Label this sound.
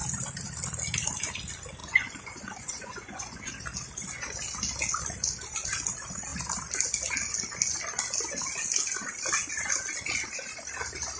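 rain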